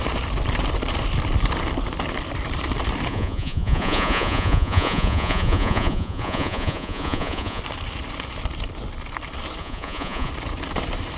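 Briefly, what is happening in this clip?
Mountain bike riding fast down a rocky gravel trail: tyres rolling and crunching over loose stones, with the bike rattling over bumps.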